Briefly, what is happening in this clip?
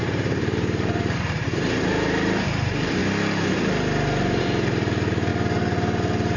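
Single-cylinder four-stroke engine of a CD70 motorcycle running in first gear, driving the spinning rear wheel through the chain.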